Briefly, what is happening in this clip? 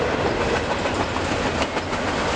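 Double-stack container well cars of a CN intermodal freight train rolling past, their steel wheels running on the rails in a steady, loud noise.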